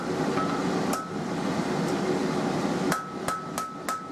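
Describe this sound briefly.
Ball-pein hammer striking hot mild steel on an anvil, each blow giving a short metallic ring, as the curled handle end of a small knife is shaped. A few spaced blows come first.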